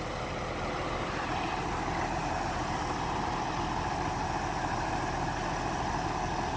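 Heavy truck engine running steadily at the work site, growing somewhat louder about a second in.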